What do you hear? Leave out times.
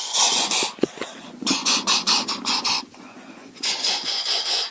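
Breathy puffs and hisses close to the microphone, several in a row.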